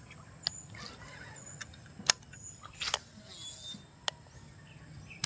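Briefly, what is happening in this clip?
Creekside ambience: a steady high insect drone, with a bird repeating a short call of three or four falling notes. A few sharp clicks, the loudest sounds, and two brief rustles come from fishing tackle being handled.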